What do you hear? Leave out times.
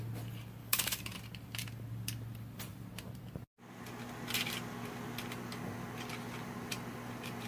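Small plastic robot-kit parts clicking and tapping as they are handled and fitted together: scattered light clicks, a few louder ones, over a faint steady low hum.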